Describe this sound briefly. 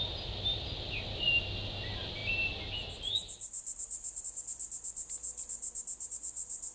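Rural ambience of birds chirping over a low steady rumble.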